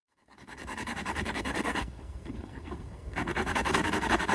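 A small knife's edge drawn quickly back and forth over a sheet of abrasive paper laid on a soft foam sleeping mat, a rapid scratching that comes in two spells, the second louder and cut off abruptly: the edge being sharpened.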